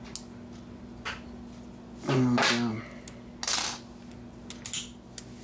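Steel lock-picking tools, a pick and a tension wrench, being laid down on a wooden tabletop: a few light metallic clicks and one brief clatter in the middle.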